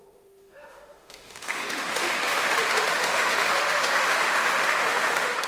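After a brief hush, audience applause breaks out about a second in, holds steady, and cuts off abruptly near the end.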